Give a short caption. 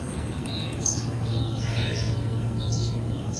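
Birds chirping in a garden: many short, quick chirps overlapping throughout, over a faint low hum.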